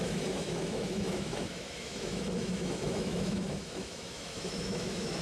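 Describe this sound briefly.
A diesel locomotive and its passenger coaches pass close by. The engine's rumble builds as it approaches.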